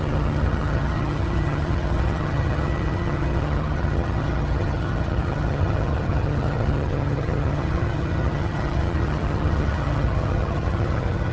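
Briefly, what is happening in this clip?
Universal U650 tractor's four-cylinder diesel engine running steadily under load while pulling a disc harrow, heard from inside the cab as a loud, even drone.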